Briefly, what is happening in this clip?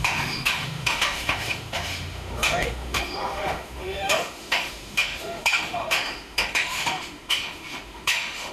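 A steel ladle and long tongs stir, scrape and clank against a large wok of frying rice vermicelli sizzling in its stock, with many sharp metal clanks as the noodles are scooped out.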